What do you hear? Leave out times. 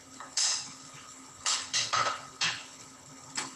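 Steel ladle scraping and clinking against a stainless steel pan as ground spices are stirred into a simmering onion-tomato gravy: irregular clicks and scrapes.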